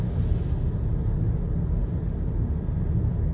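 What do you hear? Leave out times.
Steady low rumble of a car driving slowly, heard from inside the cabin.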